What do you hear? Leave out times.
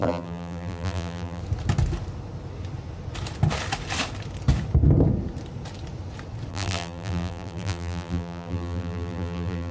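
Food being unpacked on a stainless steel kitchen counter: a plastic bag rustling, with scattered knocks and clatter as a plastic basket and vegetables are handled and set down.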